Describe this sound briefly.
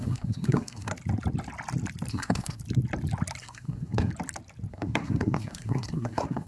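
Small waves lapping and slapping irregularly against a kayak hull, over a low rumble of wind buffeting the microphone.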